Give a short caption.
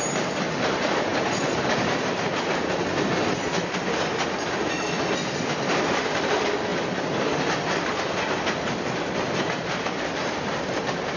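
Freight train's tank cars and covered hoppers rolling steadily past: steel wheels on rail making a continuous rumble with rapid clicking over the rail joints, and a few brief faint high wheel squeals now and then.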